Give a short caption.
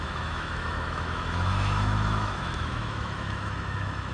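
Motor scooter engine running steadily while riding in town traffic, with road noise.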